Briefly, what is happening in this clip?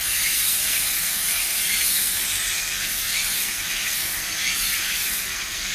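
Steady high-pitched hiss of an insect chorus, pulsing quickly, with a few faint short bird notes.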